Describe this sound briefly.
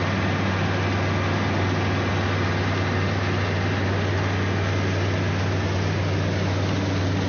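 John Deere 5325 tractor's diesel engine running steadily at about half throttle under a light pulling load, heard from the open operator's seat.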